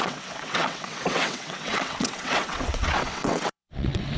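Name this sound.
footsteps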